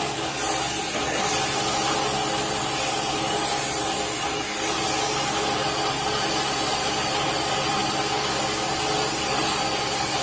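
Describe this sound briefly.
Electric sheep shears running steadily with a continuous hum, clipping the fleece off a sheep.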